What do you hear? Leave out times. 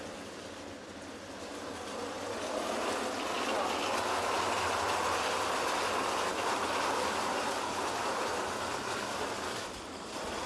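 Railway station platform ambience: the steady running noise of a train nearby, with voices in the background and a few brief clatters.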